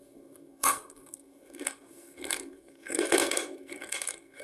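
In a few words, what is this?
crunching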